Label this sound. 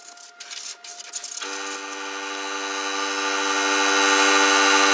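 router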